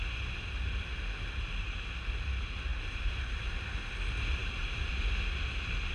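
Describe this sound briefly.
Steady wind rush buffeting the microphone of a camera on a moving motorcycle, with the bike running underneath at a steady cruise.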